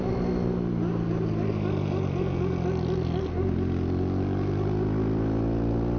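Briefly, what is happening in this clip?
Honda CG 160 motorcycle's single-cylinder engine being accelerated hard through the gears, its pitch climbing and dropping back at each gear change several times.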